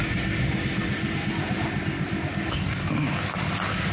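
A faint, steady low rumble of a small engine idling, with a few light clicks near the end.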